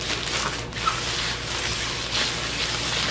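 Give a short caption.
Plastic bubble wrap crinkled and rustled by hand as it is unwrapped: a dense, continuous crackling full of small sharp crackles.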